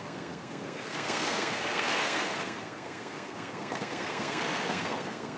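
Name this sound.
ocean waves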